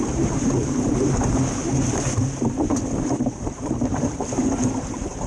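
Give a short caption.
Wind buffeting the stern-mounted GoPro's microphone in a steady low rumble, with water rushing and splashing along the hull of a heeled Club 420 dinghy and spray pattering over the boat.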